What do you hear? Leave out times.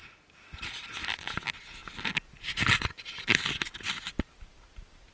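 Handling noise on a body-worn camera.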